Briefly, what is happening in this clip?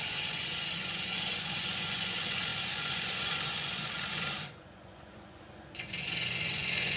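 Bowl gouge cutting the face of a spinning willow bowl blank on an Omega Stubby wood lathe: a steady shearing hiss over the lathe's hum.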